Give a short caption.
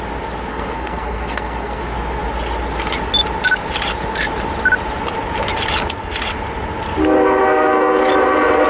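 Diesel freight locomotive approaching, a low rumble slowly growing louder.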